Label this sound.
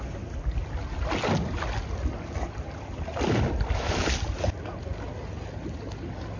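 sea waves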